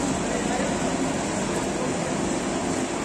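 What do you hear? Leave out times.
Mini blast furnace in operation: a loud, steady rushing of the air blast through the burning fuel bed, with a steady low hum underneath.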